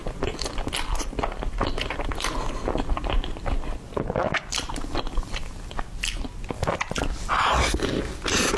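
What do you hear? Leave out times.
Close-miked biting and chewing of a crusty, herb-flecked baked bread, with many crisp crunches throughout.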